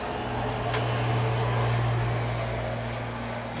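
A steady low mechanical hum that swells slightly toward the middle and eases back, with one faint click about a second in.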